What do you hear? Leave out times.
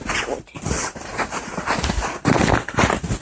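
Footsteps crunching through snow in irregular steps.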